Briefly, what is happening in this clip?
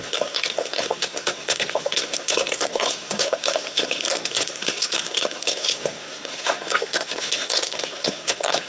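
Gel polish bottles being set one after another into a storage cube of a nail kit bag: many quick, irregular clicks and knocks as the bottles tap against each other and the cube.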